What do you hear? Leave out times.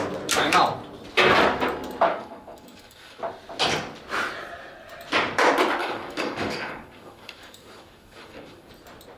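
Foosball table in play: the ball is struck and passed by the rod-mounted players, and the rods clack against the table. Irregular sharp knocks and rattles come in quick clusters, some much louder than others.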